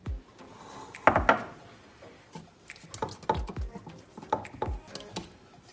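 Hands turning and patting oiled msemen dough in a glass bowl: a series of soft slaps and thuds, about five or six, the loudest about a second in.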